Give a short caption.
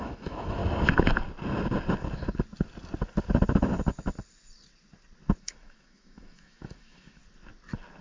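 Wind buffeting the microphone.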